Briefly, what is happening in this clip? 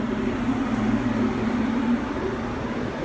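Metre-gauge electric locomotive and its passenger coaches running past on the station track.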